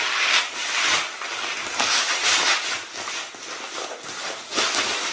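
Plastic bag crinkling and rustling in irregular surges as a mix of ammonium nitrate and fine aluminum powder inside is shaken and kneaded by hand to coat it evenly.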